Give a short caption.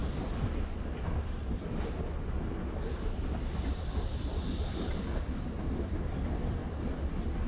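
Heritage electric tram running along the track, a loud, steady noise with a heavy low rumble throughout.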